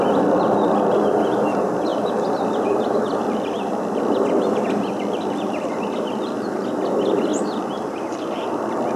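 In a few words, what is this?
jet airplane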